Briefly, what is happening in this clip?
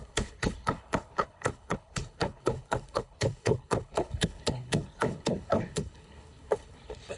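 Heavy steel cleaver chopping frogs, bones and all, on a thick wooden chopping block. A few single strokes.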